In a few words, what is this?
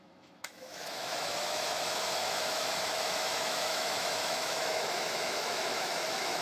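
hair dryer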